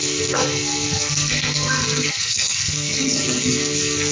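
Chopped onion, pepper and carrot frying in hot oil in a steel kadhai: a steady sizzle, with a faint low hum underneath.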